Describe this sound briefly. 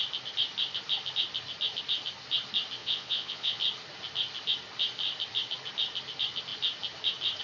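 Frog chorus at night.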